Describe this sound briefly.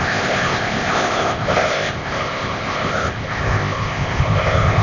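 Diesel engines of a Ford 6600 tractor and a small dump truck running, swelling and easing off several times as the tractor pulls the truck out of loose soil.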